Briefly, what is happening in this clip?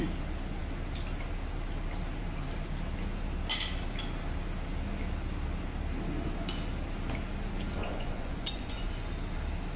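Metal spoon and fork clinking and scraping against a ceramic plate now and then.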